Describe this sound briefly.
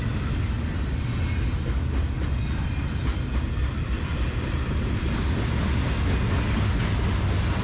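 Double-stack container freight train passing close by: a steady, loud rolling noise of steel wheels on the rails with a deep low rumble underneath.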